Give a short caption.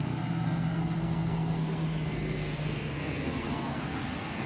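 Intercity buses and other traffic passing on the road.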